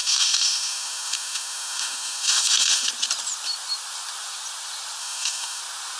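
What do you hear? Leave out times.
Birds pecking at sunflower seeds and husks on a feeder tray: irregular sharp taps and clicks, some coming in quick clusters, over a faint steady hiss.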